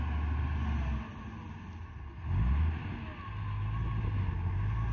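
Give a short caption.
Komatsu GD625A motor grader's diesel engine running steadily under load as the machine grades dirt.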